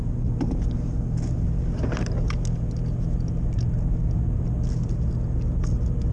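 Steady low wind rumble on the microphone, with scattered light clicks and rattles of pliers and tackle as a small bass is unhooked. The clicks are thickest about two to two and a half seconds in.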